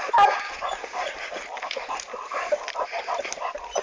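Hunting dogs working a boar trail: one sharp bark about half a second in, then fainter yips and whines.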